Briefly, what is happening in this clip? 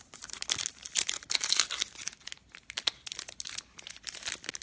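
A Donruss Optic foil trading-card pack being crinkled and torn open by hand.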